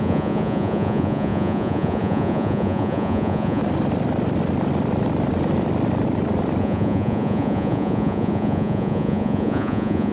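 Paramotor engine and propeller running steadily in flight, heard close up from the pilot's seat.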